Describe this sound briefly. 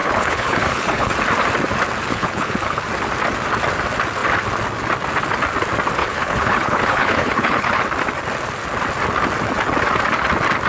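Steady rushing wind and rain noise on the microphone of a camera riding on a moving motorcycle, full of fine crackle, with no clear engine note standing out.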